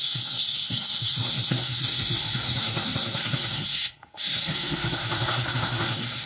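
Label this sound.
sewing machine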